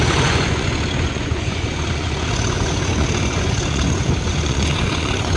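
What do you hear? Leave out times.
Class 37 diesel locomotive's English Electric V12 engine working hard under power, its thrash rumbling low.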